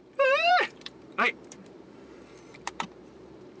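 A man's short, high-pitched rising squeal of a voice, followed by a spoken "hai". Two light clicks come close together about three seconds in.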